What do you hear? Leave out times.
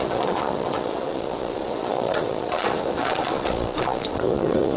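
Sheets of paper being handled and shuffled on a desk, with rustling and scattered light clicks and knocks.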